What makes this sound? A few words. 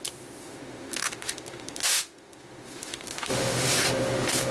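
packing tape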